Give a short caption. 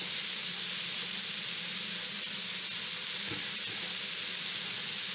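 Food sizzling in oil in a pot as it is stirred.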